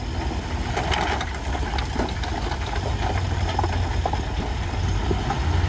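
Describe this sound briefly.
Bulldozer's diesel engine running steadily with a low rumble, with a few short knocks or clanks from the machine at work.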